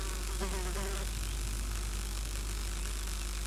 Soundscapes > Urban
Electric noise & hum of an overhead power line in the countryside; birds in the background. Le bourdonnement et le grésillement d'une ligne à haute tension, dans la campagne bourguignonne. Des oiseaux chantent dans le fond.